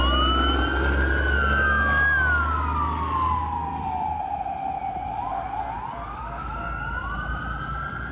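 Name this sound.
siren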